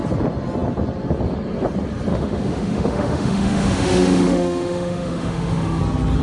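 Sport-bike engines running under throttle during wheelies. A rough, dense rumble gives way about halfway through to a steadier engine note that rises and falls slightly in pitch.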